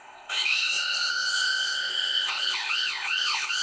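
UK ambulance siren sounding very loud at close range: it cuts in suddenly with a long held tone that rises slightly, then switches about halfway through to a fast up-and-down yelp, about three sweeps a second.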